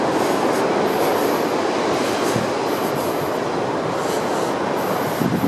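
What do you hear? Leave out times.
Steady rushing noise of wind and surf.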